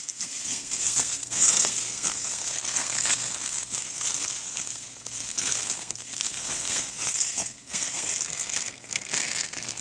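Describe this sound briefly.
Foam packing peanuts rustling and crunching as a hand digs through a box full of them, with a couple of short pauses.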